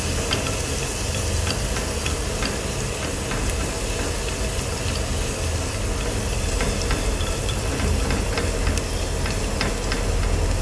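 Minced garlic and chili sizzling in hot oil in a clay pot, with many small scattered crackles and pops as it is fried golden, over a low steady rumble.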